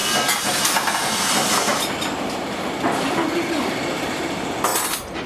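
Ribbed steel reinforcing bars clinking and rattling against each other and the workbench as they are handled, in a dense run of irregular metallic knocks, with a sharper clatter about five seconds in.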